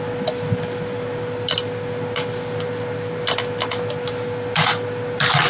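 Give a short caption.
Typing on a computer keyboard.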